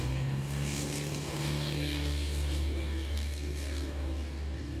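Loud, steady engine drone with a low hum.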